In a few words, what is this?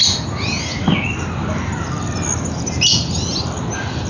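songbird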